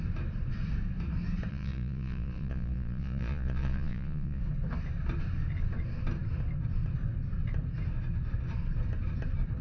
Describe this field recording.
contact mick'ed fence of fallow-deers park